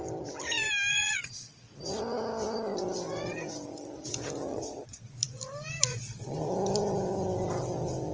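A cat growling low with a lizard in its mouth, guarding its prey from another cat: three long drawn-out growls, each a few seconds long, with a short high-pitched mew about half a second in and another about five and a half seconds in.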